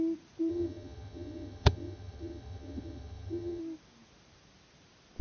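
A boy humming a string of about nine short notes at nearly the same pitch, with a sharp knock near the end.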